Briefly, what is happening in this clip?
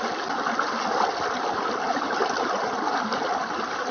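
Shallow muddy water flowing over sand in a steady rush and trickle.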